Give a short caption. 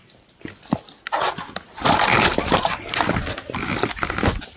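Snow crunching and rustling as hands work at an ice-fishing hole, lifting a pike tip-up and handling its line. A few scattered clicks come first.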